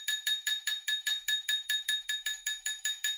Sound effects > Other
Glass applause 23
Tascam, wine-glass, XY